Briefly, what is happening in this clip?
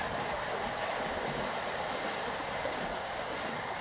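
Class 66 diesel-electric freight locomotive passing close.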